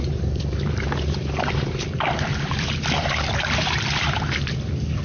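Water splashing and dripping in short, scattered sounds, over a steady low hum.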